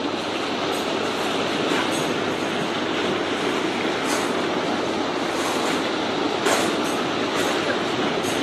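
Sea waves washing in over a rocky shore and draining back among the stones: a steady rushing wash with scattered sharp splashes.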